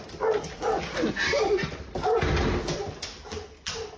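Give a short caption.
Great Dane puppy giving short, repeated whines and yelps.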